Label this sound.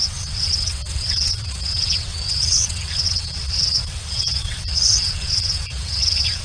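cricket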